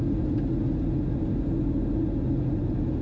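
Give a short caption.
Steady in-flight cabin noise of a Boeing 737-700, heard inside the cabin at a window seat: the even rumble of its CFM56-7B jet engines and the rush of air along the fuselage, with a strong low hum and no change in level.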